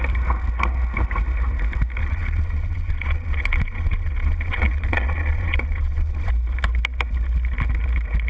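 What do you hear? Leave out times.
Mountain bike, a Trek Superfly 29er, rattling and clicking over rocky dirt trail, heard through a GoPro with a heavy, steady wind rumble on its microphone.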